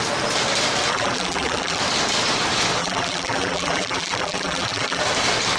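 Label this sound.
rain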